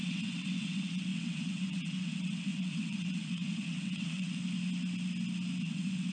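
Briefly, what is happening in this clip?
A steady low hum with a fainter high-pitched hiss above it, unchanging throughout.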